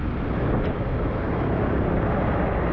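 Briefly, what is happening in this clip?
Steady wind and road noise while riding a Yamaha Aerox 155 scooter: wind rushing over the microphone, with the scooter's engine running underneath.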